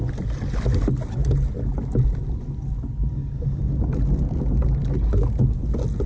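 Wind buffeting the microphone and sea water slapping against a fishing kayak's hull, with a few brief knocks scattered through.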